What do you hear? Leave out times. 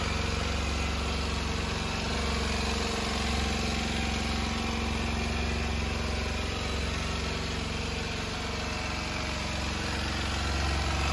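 Kawasaki Ninja 125's single-cylinder four-stroke engine idling steadily, just after being started.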